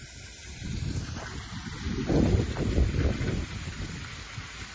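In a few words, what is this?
gushing water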